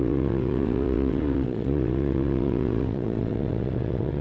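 Single-cylinder motorcycle engine accelerating through the gears. Its pitch climbs and then drops at each upshift, about two and three seconds in, then it runs steadier.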